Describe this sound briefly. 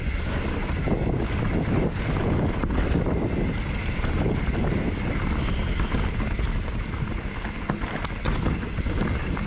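YT Tues downhill mountain bike ridden fast down a dirt forest trail: steady wind noise on the microphone with the tyres on dirt and the bike rattling and knocking over bumps and roots.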